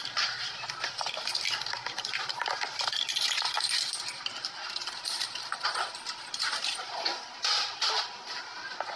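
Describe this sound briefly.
Irregular rustling with scattered clicks and knocks from a handheld phone being moved about, hair and clothing brushing over its microphone.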